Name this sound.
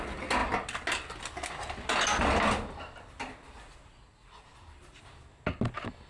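metal door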